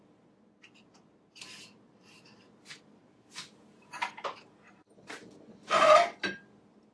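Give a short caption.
Kitchen handling sounds: a string of separate clicks, clinks and knocks of cups, glassware and utensils.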